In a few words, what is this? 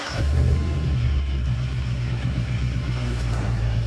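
diesel truck engine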